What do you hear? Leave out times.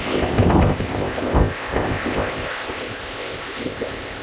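Strong gusty thunderstorm wind blowing through the trees and buffeting the microphone.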